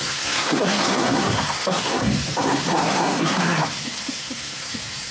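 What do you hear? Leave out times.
Water splashing and gushing out of a tipped-over plastic paddling pool onto paving.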